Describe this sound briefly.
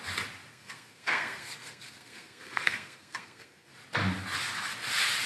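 Thin knit inner glove rustling and rubbing as it is pulled onto a hand and the fingers are worked in, with a few light clicks and knocks.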